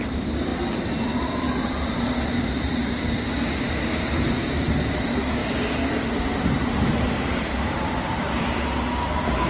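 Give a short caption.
London Underground S7 stock train running along the platform and picking up speed, a steady rumble of wheels and running gear with a rising whine from its traction motors.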